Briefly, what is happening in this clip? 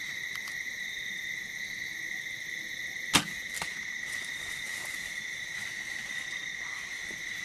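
Steady chorus of crickets trilling.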